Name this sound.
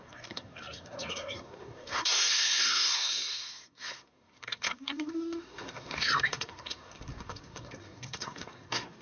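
circular saw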